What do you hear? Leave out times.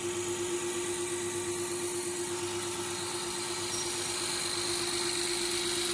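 Diesel pump test bench running a CAT 320D fuel pump at 500 rpm during a pressure test.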